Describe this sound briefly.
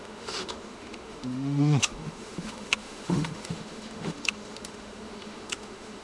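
Honey bees buzzing in a steady drone around a freshly cut wild honeycomb, with scattered small clicks from handling the comb.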